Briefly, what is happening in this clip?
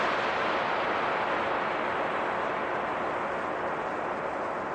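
A steady rushing noise, like a wash of static, that slowly fades and grows duller throughout, with no tune or voice in it.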